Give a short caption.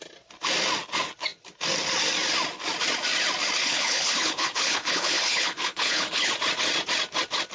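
Electric hand drill boring into a metal part clamped in a bench vise.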